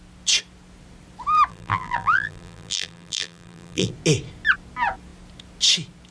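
A man repeatedly voices the 'ch' sound in short hissing bursts. Between them come squeaky rising-and-falling chirps and a couple of quick falling swoops.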